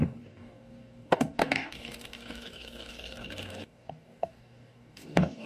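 Plastic shaker bottle knocked down on a countertop, then water running into it for about two seconds and cutting off, followed by a scoop and clatter as pre-workout powder goes in.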